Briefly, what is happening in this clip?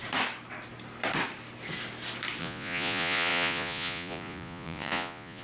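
Large cardboard box being cut open with a utility knife and handled: several sharp knocks and taps against the box, with long stretches of cardboard scraping, slicing and ripping in between.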